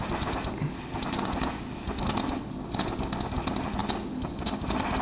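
Small handheld butane torch sputtering, with irregular crackling clicks and short puffs of hiss as it spits flame, because it was just refilled with gas.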